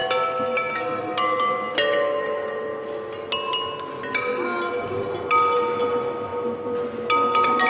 Vlamingenstraat, Leuven, Belgien - Leuven - Kadoc - clinamem - sound installation
Inside the old cathedral - the sound of a sound installation by Celeste Boursier-Mougenot entitled "clinamen" - part of the soun art festival Hear/ Here in Leuven. The sounds of floating porcelan bowls triggering each other while swimming in a round pool surrounded by
visitors talking.
international sound scapes & art sounds